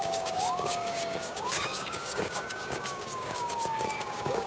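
Emergency vehicle siren wailing: a tone that slowly falls, sweeps up quickly twice in the first two and a half seconds, then slowly falls again.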